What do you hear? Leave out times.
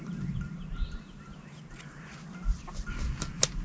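Chickens clucking in the background.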